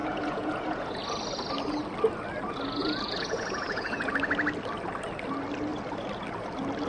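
Small cascading waterfall and stream running steadily, with animal calls repeating over the water: arching higher calls about every two seconds, short low notes, and a rapid pulsed trill about four seconds in. A single sharp tick about two seconds in.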